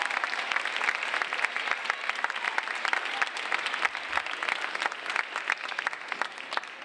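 Large audience of schoolchildren applauding, a dense clatter of many hands clapping that slowly thins out and fades toward the end.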